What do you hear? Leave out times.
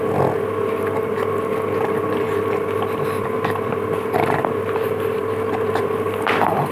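A pug licking and biting at an orange ice lolly on a stick, with scattered short wet clicks.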